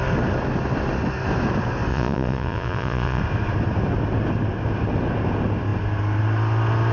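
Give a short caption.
Snowmobile engine running at speed, with track and wind noise.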